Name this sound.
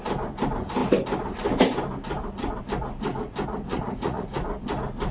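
CPR manikin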